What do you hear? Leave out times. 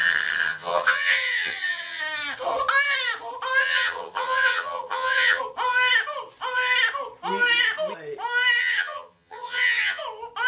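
Infant crying hard after her first vaccination shots.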